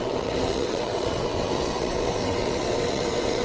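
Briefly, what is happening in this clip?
Handheld gas blow torch burning steadily with a continuous rushing noise as its flame is played over cheese on toast.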